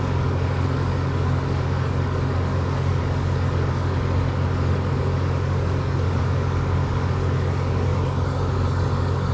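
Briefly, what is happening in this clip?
Steady drone of diesel farm machinery: an International Harvester 1460 combine running while unloading corn, with a tractor close by.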